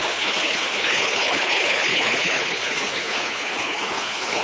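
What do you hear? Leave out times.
Muddy river floodwater rushing and churning against a concrete embankment edge: a steady, unbroken rush of water.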